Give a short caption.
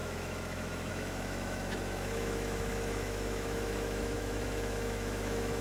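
John Deere 1025R compact tractor's three-cylinder diesel engine running steadily while the tractor pulls a box blade through dirt, with a few light clicks.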